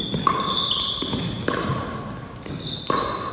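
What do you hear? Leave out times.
A ball game in play.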